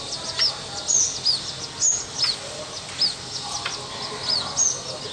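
White-breasted waterhen chick peeping: a steady run of short, high calls that slur downward, about two a second.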